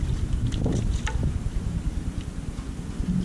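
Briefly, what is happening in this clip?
Wind buffeting the microphone as a steady low rumble.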